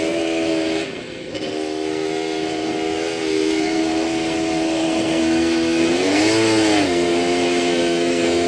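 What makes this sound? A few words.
ATV engine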